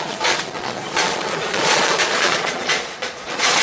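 Char-Broil gas grill being wheeled over rough, leaf-strewn ground: its casters rolling and its metal body and parts rattling in an uneven, continuous clatter.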